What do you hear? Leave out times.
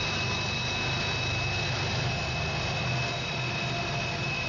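Diesel freight train passing.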